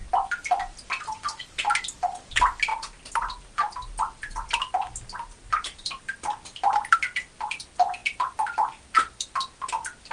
Arâches-la-Frasse, France - Coal mine
Drops falling onto the ground into an underground lignite mine. It's an especially dirty place as the coal is very dark and greasy.